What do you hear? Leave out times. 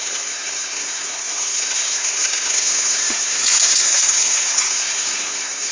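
Airliner passing overhead.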